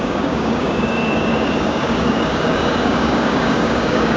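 Jet aircraft engine noise in flight: a steady rush with a faint high whine that slowly rises in pitch.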